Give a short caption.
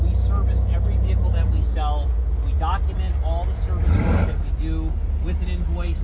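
Custom 1976 Ford Bronco's 351 Windsor V8 running as the truck drives around, heard from outside the vehicle, with a deep steady rumble.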